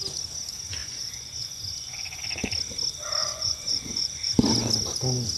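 Field crickets chirping steadily, a dense chorus of rapid high-pitched pulses. A low voice murmurs briefly near the end.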